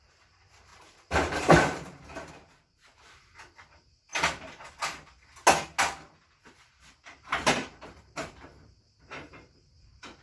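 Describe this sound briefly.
Objects being handled and set down, giving an irregular string of knocks and clunks.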